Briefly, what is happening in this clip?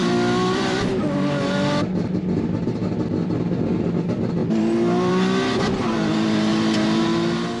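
Single-turbo Nissan 350Z V6 accelerating hard, its revs climbing and dropping through several gear changes.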